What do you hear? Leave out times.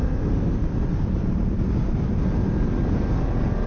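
Honda Africa Twin DCT's 998 cc parallel-twin engine accelerating hard from a standstill. The revs climb in two long pulls.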